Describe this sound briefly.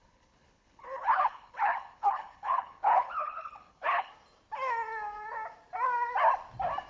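Young Griffon bleu de Gascogne hound baying: a quick run of high yelping calls, a few drawn out and bending in pitch.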